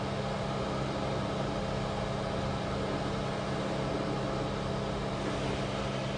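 A 486 desktop computer running on the test bench: a steady fan whir with a constant low electrical hum, unchanging while the machine sits at its BIOS screen.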